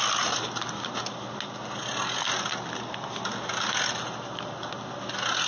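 Small electric motor and plastic gearbox of a cheap 1/24-scale New Bright RC pickup truck whirring as it drives on carpet, rising and falling in a few surges, with scattered light clicks.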